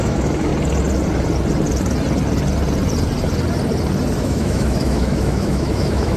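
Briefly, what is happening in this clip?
AH-64 Apache attack helicopter flying low overhead, loud and steady, with the rapid rhythmic beat of its rotor blades.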